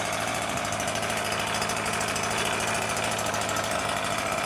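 Small single-cylinder air-cooled engine running steadily at a fast, even idle.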